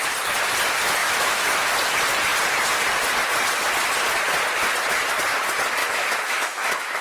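Audience applauding steadily, many hands clapping at once, at the close of a talk.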